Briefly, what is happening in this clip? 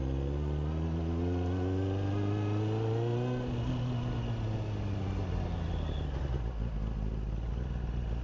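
Motorcycle engine under way.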